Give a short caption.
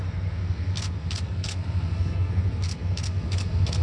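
Norfolk Southern diesel locomotive hauling a double-stack container train as it approaches: a steady low engine rumble that grows louder as it nears.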